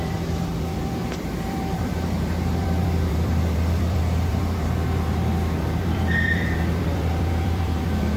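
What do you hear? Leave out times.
Steady low hum of a powered-up but idle Okuma Captain L470 CNC turning center and the shop around it.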